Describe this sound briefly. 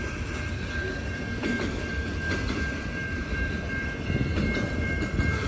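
Freight cars rolling past at close range: a steady rumble of steel wheels on rail, with a thin high squeal running through most of it.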